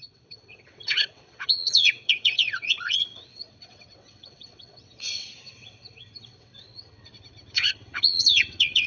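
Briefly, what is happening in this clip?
Oriental magpie-robin (kacer) singing.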